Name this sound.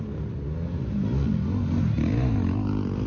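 ATV engine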